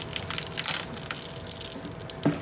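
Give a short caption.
The seal on a 1990 Ford Bronco's blower motor flange crackles and tears as the motor is pried and twisted loose from its housing. Scattered light clicks and knocks come through.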